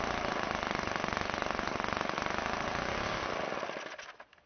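OS FS-120 Surpass four-stroke glow engine, swinging a 15x8 propeller, running steadily at high speed on a test stand with no bearing noise from its newly replaced bearings. Near the end it winds down and stops within about a second, as the fuel line is pinched off.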